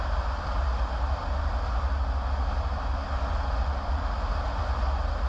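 Car driving steadily: a constant deep rumble with the hiss of tyres on the road over it.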